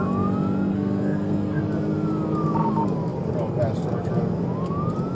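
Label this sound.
police siren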